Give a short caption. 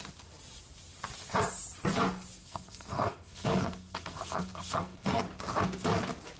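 Tire-repair reamer pushed and pulled through the puncture in a tubeless car tire's tread.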